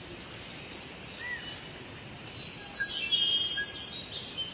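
Tropical forest ambience: a steady background hiss with scattered bird chirps and whistles, growing busier about three seconds in.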